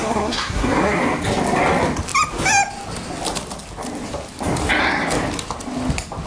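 Six-week-old bulldog puppies whimpering and yipping as they play, with a short run of high-pitched yelps about two and a half seconds in, amid scattered clicks and rustles.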